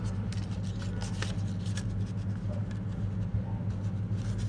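Paper 100-euro banknotes being handled, giving scattered short crisp rustles and crackles, over a steady low electrical hum.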